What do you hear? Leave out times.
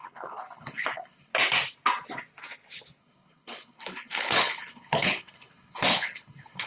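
Hard clear plastic card cases clacking as they are opened and handled: a dozen or so short, sharp clicks and knocks spread out with quiet gaps between.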